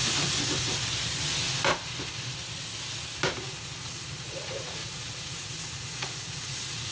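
Sweet-and-sour pork ingredients sizzling as they are stir-fried in a frying pan. A utensil knocks sharply against the pan about one and a half seconds in, which is the loudest sound, and again a second and a half later. The sizzle eases after the first knock.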